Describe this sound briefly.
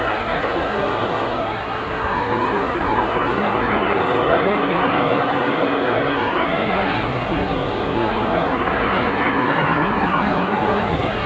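Heavy surf breaking and washing up a pebble beach, a loud continuous rush that swells and eases as each wave comes in.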